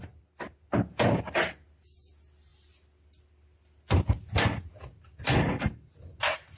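Aluminium mesh grease filters being unlatched and pulled out of a range hood: a series of sharp metal clicks and clatters, with a light scraping slide in the middle and a denser burst of knocks near the end as a panel is lifted down.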